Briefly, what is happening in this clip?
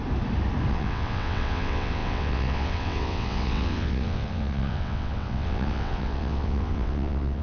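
Street traffic: a motor vehicle passing close.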